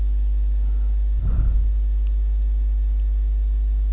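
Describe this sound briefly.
Steady low electrical hum on the recording.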